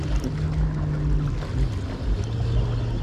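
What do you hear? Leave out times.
A boat's motor running steadily, its low hum dipping and rising slightly in pitch a couple of times, with wind buffeting the microphone.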